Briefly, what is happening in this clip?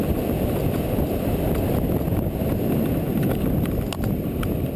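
Wind buffeting a GoPro's microphone during a fast descent down a snow slope: a loud, steady low rumble.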